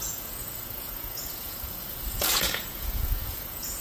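A bow shot with a thumb draw: the bowstring slips off a wooden thumb ring and snaps forward with a sharp double crack about two and a half seconds in, as the arrow is loosed. A low rumble follows for about a second.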